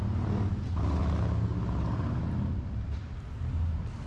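A motor vehicle's engine running close by, a low rumble that is loudest from about one to two and a half seconds in.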